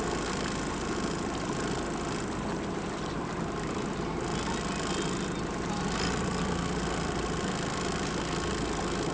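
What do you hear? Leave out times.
Speedboat motor running steadily, heard from aboard the moving boat.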